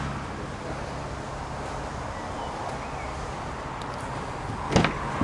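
Steady background noise, then, about four and a half seconds in, two sharp clunks as the front door of an Audi Q5 is unlatched and swung open.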